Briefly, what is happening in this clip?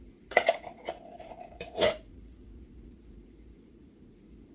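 Metal spoon scraping and clinking inside a tin can as canned pumpkin purée is dug out into a bowl.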